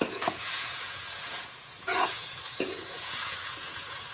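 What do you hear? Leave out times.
Mushroom and potato curry sizzling in a black kadai while a spatula stirs it, giving a handful of scrapes against the pan over a steady frying hiss.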